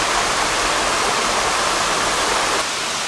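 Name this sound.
stream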